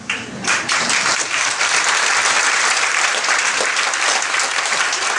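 Audience applauding. The clapping swells in under a second and then holds steady and loud.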